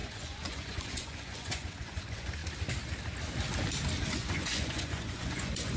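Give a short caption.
Stationary gas engine running with irregular clicks over a low rumble, driving a water pump whose outflow splashes into a bucket.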